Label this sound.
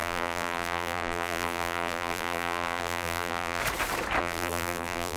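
applause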